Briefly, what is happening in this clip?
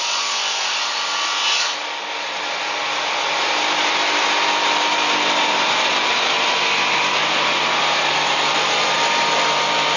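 TsDK5-3 multi-rip circular saw running loud and steady with a held tone from the spinning blades.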